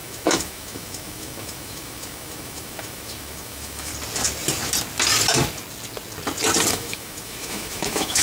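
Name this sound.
handling noise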